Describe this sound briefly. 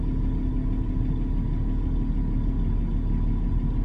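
Steady low rumble of a Toyota 4Runner idling, heard inside the cabin, with a constant hum running through it.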